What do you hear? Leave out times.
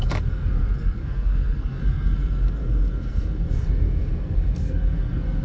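Inside a car cabin while driving slowly: steady low engine and road rumble.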